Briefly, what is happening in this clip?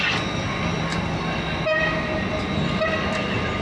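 Level-crossing warning bell ringing in a steady repeating pulse while a commuter train runs over the crossing.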